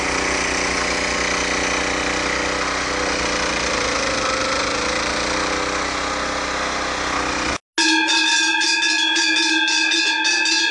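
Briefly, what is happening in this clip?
Petrol snowblower engine running steadily while it throws snow.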